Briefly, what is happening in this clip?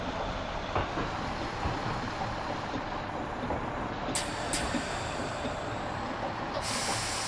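Class 172 Turbostar diesel multiple unit with its diesel engine running steadily.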